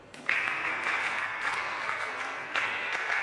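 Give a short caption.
A couple of sharp table tennis ball hits as the rally ends.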